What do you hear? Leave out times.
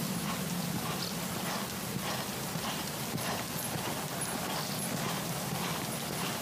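Horse trotting under saddle on a sand arena surface: faint hoofbeats in a steady, regular rhythm.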